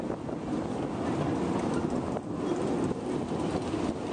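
Narrow-gauge train carriage running along the track: a steady rumble of wheels and carriage, mixed with wind buffeting the microphone.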